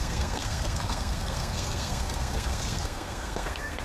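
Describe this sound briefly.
Steady rumbling noise of wind buffeting the camera microphone.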